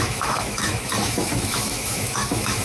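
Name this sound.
wok stir-frying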